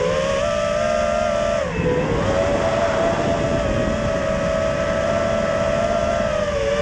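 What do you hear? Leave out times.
FPV quadcopter's electric motors and propellers whining, heard from the onboard camera with wind rush.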